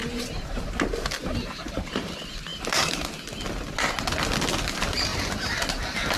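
Domestic pigeons cooing and flapping their wings, with a few sharp clicks scattered through it.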